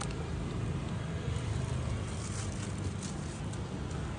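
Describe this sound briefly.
Steady low rumble of road traffic.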